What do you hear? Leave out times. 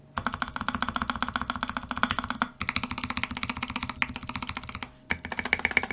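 Typing on a modded GK68XS mechanical keyboard with C3 Kiwi tactile switches, their top and bottom housings lubed with Krytox 205g0 and fitted with Deskeys switch films: fast runs of keystrokes with short breaks.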